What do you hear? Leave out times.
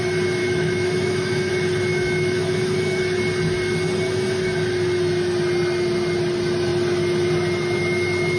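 Vacuum motor of a portable hot-water carpet extraction machine running steadily with a constant whine.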